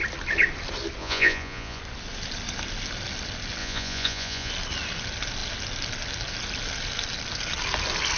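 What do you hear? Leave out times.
Chillies and seafood stir-frying in hot oil in a wok.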